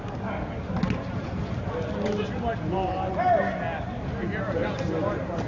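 Indistinct voices of players and coaches across a large indoor football practice facility, with a sharp double smack about a second in.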